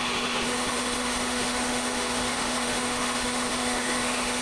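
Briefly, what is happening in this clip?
Birds chirping.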